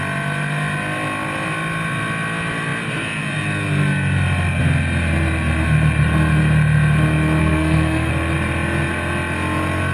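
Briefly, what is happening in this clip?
Stock car racing engine heard from inside the cockpit at full race pace.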